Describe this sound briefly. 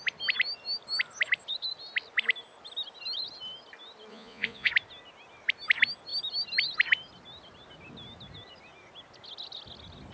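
Small birds chirping and calling.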